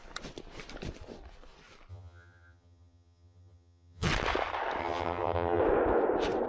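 Rustling and small knocks of movement through dry grass, then a pause, and a little past halfway a single loud shotgun shot. A long rushing noise follows the shot and slowly fades.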